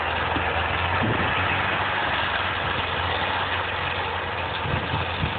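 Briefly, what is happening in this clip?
Old canvas-topped jeep's engine running steadily at low revs in the distance as the jeep crawls through snow, a low hum under a steady hiss.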